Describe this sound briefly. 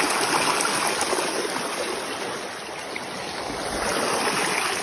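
Rushing water of a swollen, muddy river in flood.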